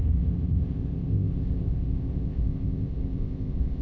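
Steady low rumble of an airliner's engines and rushing air, heard inside the passenger cabin on approach to landing, with a faint steady hum above it.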